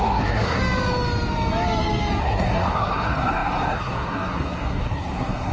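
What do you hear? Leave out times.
Fire truck sirens wailing, several overlapping.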